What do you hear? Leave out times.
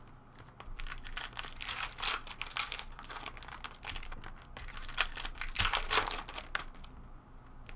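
Trading card packs and their plastic wrapping being torn open and crinkled by hand, an irregular crackling with many small clicks and a few louder tearing bursts.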